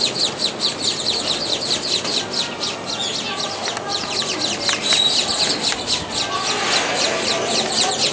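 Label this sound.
birds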